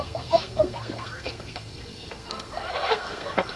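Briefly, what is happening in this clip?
Native Indonesian village chickens (ayam kampung) clucking faintly, a few short scattered clucks.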